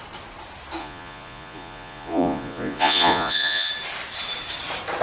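A loud metallic clatter about three seconds in, with a brief bright ring, after a low scrape and followed by a few softer knocks.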